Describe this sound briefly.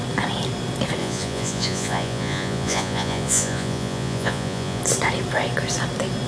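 A woman whispering close to the microphone, her words breathy and unvoiced, with sharp hissing 's' sounds standing out.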